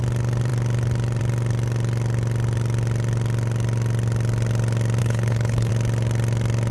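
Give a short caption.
Yamaha BT1100 Bulldog's air-cooled V-twin under way.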